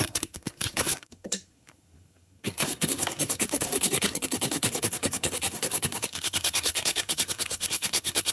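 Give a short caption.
Fingers scratching and rubbing at a miniature plastic Bazooka bubble gum tub in three long spells, after a few light taps and clicks.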